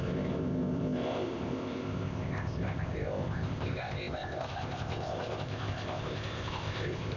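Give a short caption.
A slow procession of classic cars driving past, their engines rumbling steadily, with a car revving up now and then.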